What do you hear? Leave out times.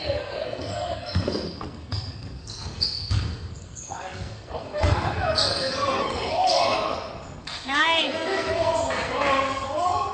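Basketball bouncing on a gym floor.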